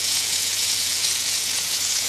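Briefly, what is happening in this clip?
Seasoned fish fillets sizzling in butter in a hot pan as they are blackened over high heat: a steady frying hiss.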